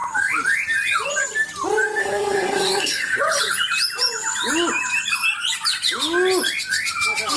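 White-crowned shamas (murai Borneo) singing over one another: varied whistled phrases of quick arched notes, a held buzzy note about one and a half seconds in, then a fast rattling trill.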